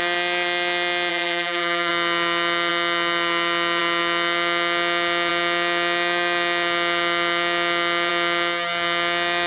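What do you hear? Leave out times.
Small two-stroke model-aircraft diesel engine on a 7x4 propeller running flat out from its 10cc tank with a steady high-pitched buzz.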